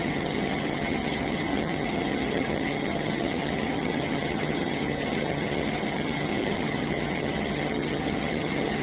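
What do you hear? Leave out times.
Steady room noise: an even hiss with a constant machine-like hum, as from a fan or air conditioner running, unchanging throughout with no distinct events.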